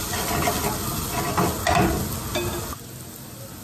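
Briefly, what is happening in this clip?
Onions and carrot chunks sizzling in oil in a deep skillet, browning over raised heat, with a spatula stirring and scraping them and now and then knocking against the pan.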